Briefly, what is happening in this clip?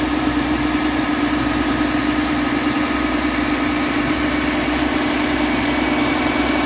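Passenger boat's engine running steadily while under way.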